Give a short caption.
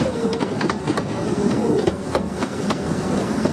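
15-inch gauge railway coach rolling along the track: a steady running noise with many sharp clicks from the wheels passing over rail joints and pointwork.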